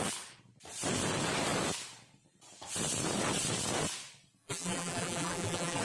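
Stovetop pressure cooker whistling: its weight lifts and steam hisses out in loud bursts of a second or two with short quiet gaps, one ending about half a second in and three more after it. These are the whistles counted to time the chana dal and bottle gourd cooking under pressure.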